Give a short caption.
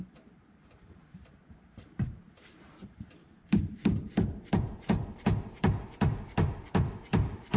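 A rubber mallet tapping a part into the golf cart's rear suspension.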